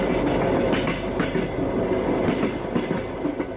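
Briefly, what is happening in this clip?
A railway train running, its wheels clattering over the rails, fading out gradually.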